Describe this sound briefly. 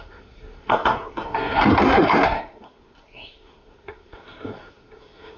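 A large screwdriver scraping and clicking against a motorcycle front wheel hub as the wheel-bearing seal is pried out: irregular metal clicks and knocks.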